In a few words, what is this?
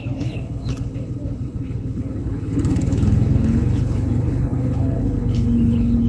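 rumble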